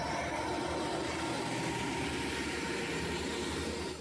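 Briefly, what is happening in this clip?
A large truck passing close by.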